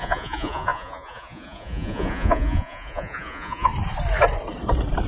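Wind buffeting an action camera's microphone as a bicycle rides along a trail, with a gusty low rumble that rises and falls and scattered short rattles and clicks from the bike.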